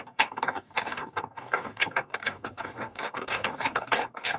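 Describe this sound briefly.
Rapid metallic clicking and scraping while a bolt is fitted and turned into a new body mount (body dampener) on a 1995 Buick Regal's frame. It goes in quick runs of clicks.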